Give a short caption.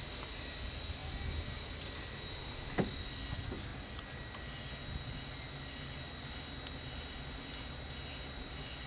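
NS ICMm train's door-closing warning tone.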